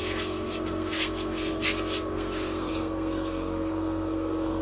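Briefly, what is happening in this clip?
Light clinks and knocks of metal parts being handled on an engine's air cleaner.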